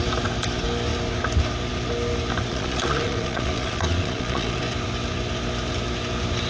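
Scattered light clicks and taps of a PVC pipe and plastic ball valve being handled and straightened where they sit in a rubber Uniseal grommet on a plastic bucket, over a steady low background rumble.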